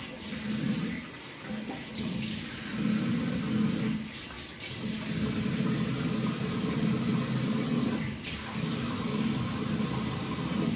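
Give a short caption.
Water running from a tap into a sink while hands splash it onto the face, rinsing off shaving lather between passes.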